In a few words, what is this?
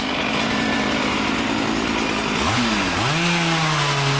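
chainsaw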